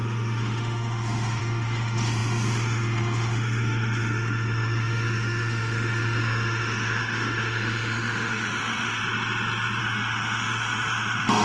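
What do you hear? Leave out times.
Kubota SR55 combine harvester running steadily under load while harvesting rice: a continuous engine drone mixed with the rushing noise of its cutting and threshing machinery.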